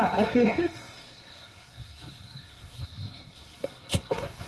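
Crickets trilling steadily in the night. A short, loud burst of voice-like whooping fills the first second, and a single sharp crack comes about four seconds in.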